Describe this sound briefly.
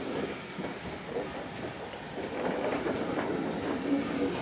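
GWR 5600-class 0-6-2 tank steam locomotive No. 5643 drawing into a station with its carriages, growing steadily louder as it nears.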